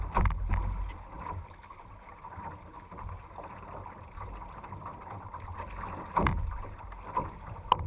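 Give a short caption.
Canoe being paddled through choppy, windy water.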